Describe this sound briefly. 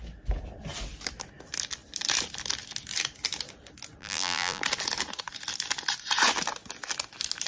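A trading-card pack wrapper being torn open and crinkled in repeated crackly bursts.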